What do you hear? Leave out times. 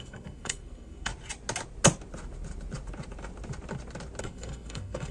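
A small screwdriver turning the screws that fasten a Dell Inspiron N5110's copper heat-pipe cooler back onto its motherboard. It makes rapid, light clicking and scraping, with a few sharper clicks scattered through.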